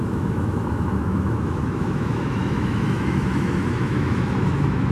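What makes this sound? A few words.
diesel locomotive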